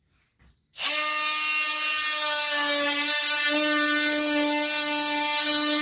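Oscillating multi-tool switching on about a second in and running with a steady, high buzz as its blade cuts into the wooden frame of a vanity cabinet.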